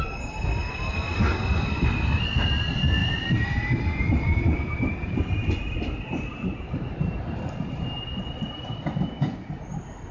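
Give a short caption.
R160 subway train accelerating away: its traction motors give a howl of several tones that rise steadily in pitch as it gathers speed, over the low rumble and clatter of the wheels on the rails.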